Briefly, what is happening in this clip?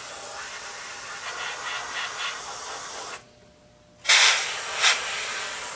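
Airbrush spraying black paint: a steady hiss of air and paint.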